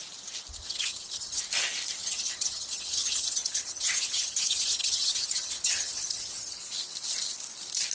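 Candle ice: a hand brushing and pressing the loose columns of ice crystals, which clink and rattle against each other in an irregular, high-pitched crackling tinkle.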